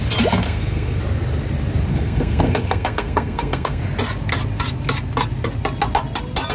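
Metal spatula chopping and mixing ragda on a flat steel griddle: a rapid run of sharp metallic clicks, about five a second, starting about two and a half seconds in and stopping near the end. A steady low rumble runs underneath.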